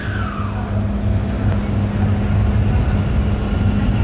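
Hanshin 1000 series electric train pulling slowly into the platform: a steady low hum and rumble, with a faint high whine that falls in pitch in the first second.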